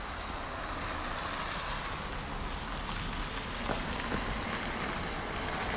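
Steady hiss of car tyres on wet asphalt, swelling and easing, over a low wind rumble on the microphone.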